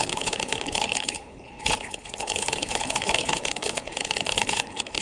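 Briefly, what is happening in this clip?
Loud, continuous ride noise from an action camera on a mountain bike going downhill on a dirt trail: wind rushing over the microphone, tyres rolling on dirt and gravel, and the bike and camera mount rattling over bumps.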